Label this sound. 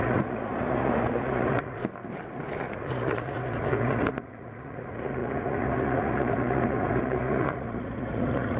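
motor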